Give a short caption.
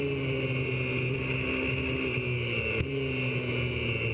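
YCF 125cc four-stroke pit bike engine heard from on the bike at speed on a track, its pitch repeatedly rising as it accelerates and falling as it backs off for the corners.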